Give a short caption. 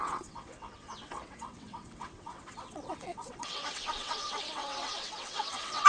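A flock of hens clucking and calling in short, repeated notes while foraging.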